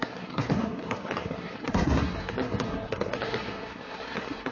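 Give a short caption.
Fireworks display: aerial shells bursting in quick, irregular succession.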